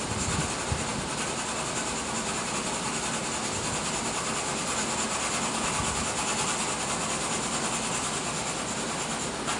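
Graphite pencil shading and blending on watercolor paper: a steady rubbing with a faint low hum underneath.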